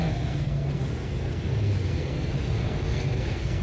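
Steady low rumble of city street traffic, with a hiss over it.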